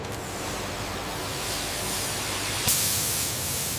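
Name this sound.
spray gun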